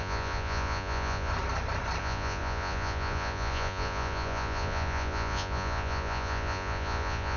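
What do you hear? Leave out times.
Boat engine idling with a steady, even low rumble.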